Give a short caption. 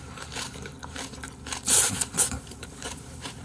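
Close-miked chewing of crisp salad greens dressed with chili sauce: scattered wet crunches and mouth clicks, with light chopstick clicks.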